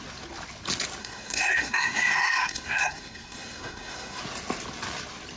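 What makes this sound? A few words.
rooster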